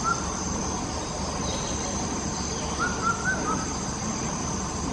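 Steady high drone of crickets, with two small runs of short high chirps, one at the start and one about three seconds in.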